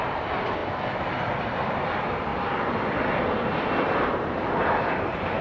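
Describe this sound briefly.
Bombardier CRJ regional jet's twin rear-mounted turbofans at takeoff power during the takeoff roll and lift-off.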